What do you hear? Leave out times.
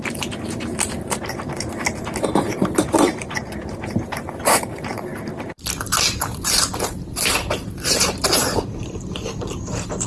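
Close-miked mouth sounds of a person eating: biting, chewing and crunching.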